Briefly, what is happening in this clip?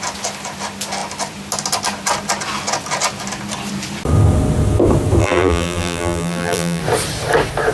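Light metallic clicks and taps of a steel quick-change tool post being set down and fitted onto a lathe cross slide.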